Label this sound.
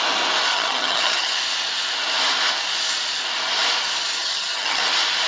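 cutting torch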